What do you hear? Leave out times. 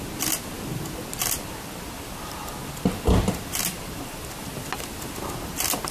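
A few sharp, irregular clicks, about six, scattered over faint steady hiss.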